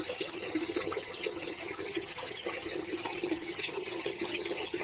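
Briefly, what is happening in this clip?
Continuous rush of water splashing and churning in a koi pond's filter pump chamber around a running submersible pump, with a steady low hum underneath.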